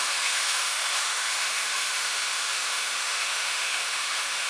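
Bacon strips sizzling steadily in hot garlic olive oil in a frying pan, an even, unbroken hiss as they brown.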